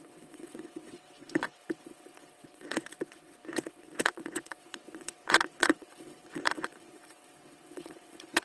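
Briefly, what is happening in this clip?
Irregular light clicks and taps of a fillet knife against a wooden cutting board as a raw deer heart is trimmed and sliced, over a faint steady hum.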